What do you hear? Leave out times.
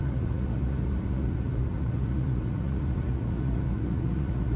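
Boeing 757 cabin noise in flight shortly after takeoff, heard from a window seat by the engine: a steady, deep engine-and-airflow drone with a few faint steady whining tones above it.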